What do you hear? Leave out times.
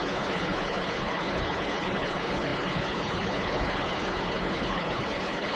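Steady, unchanging machine noise, a constant rushing sound with a faint high whine running through it.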